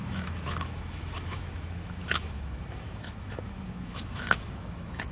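A San'in Shiba dog biting into a daikon radish and tearing at its leaf stalks: a run of sharp, crisp crunches and snaps, the loudest about two and four seconds in.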